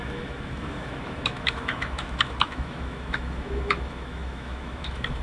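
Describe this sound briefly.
Computer keyboard being typed on in several short bursts of keystrokes, with pauses between the bursts.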